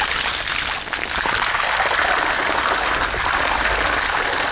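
A steady jet of water spraying onto muddy ground and pigs, a continuous splashing hiss.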